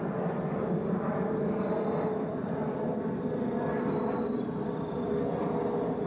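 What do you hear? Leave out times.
Airbus A320-211 airliner flying over on its descent, a steady jet-engine rush with a held whistling tone over it.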